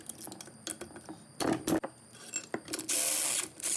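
A few sharp metal clicks, then two short bursts of a power ratchet spinning out crankcase bolts on a Subaru EJ25 engine block.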